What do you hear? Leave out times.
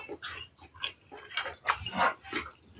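Close-up wet chewing and lip-smacking while eating rice by hand, in short uneven smacks, with fingers scraping the plate.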